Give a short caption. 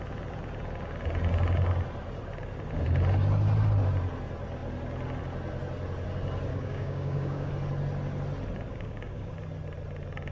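Robin DR400 light aircraft's piston engine running at low power while taxiing.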